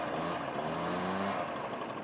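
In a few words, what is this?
leaf blower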